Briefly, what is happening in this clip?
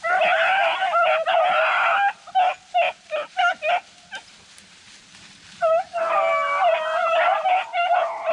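A pack of beagles baying and yipping in many overlapping voices, the sound of hounds running a rabbit on scent.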